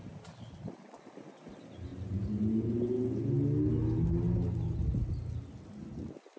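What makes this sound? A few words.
rumble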